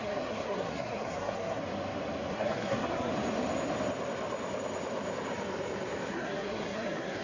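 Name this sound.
freight train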